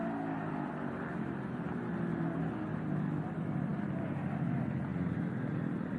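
Two speedway motorcycles' single-cylinder engines running on the track. Their pitch falls about a second in, then holds fairly steady with a rapid flutter.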